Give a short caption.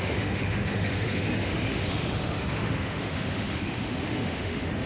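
A BNSF freight train of autorack cars rolling past: a steady rumble of steel wheels on rail, with scattered short, sharp wheel squeals and clicks.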